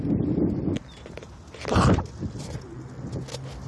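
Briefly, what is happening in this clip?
Wind rushing over the microphone and tyres rolling on asphalt during a bicycle ride.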